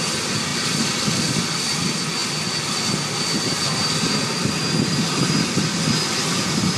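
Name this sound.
turboprop engine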